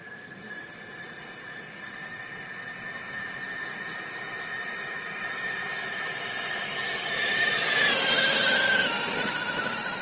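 Axial SCX6 1/6-scale RC crawler's electric motor and geartrain whining steadily, growing louder as it drives up. The whine dips slightly in pitch as the truck passes close by, about two-thirds of the way through, then cuts off suddenly.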